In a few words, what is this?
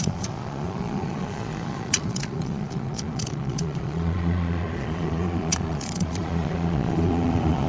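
wrench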